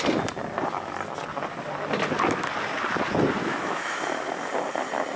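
Skis sliding and scraping over packed, tracked snow, with wind noise on the microphone.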